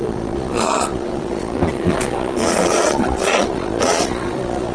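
A boy sniffing and breathing sharply through a runny nose, about four times, the longest about two and a half seconds in. The sniffing comes from holding a hot cinnamon fireball candy in his mouth. A faint steady hum lies underneath.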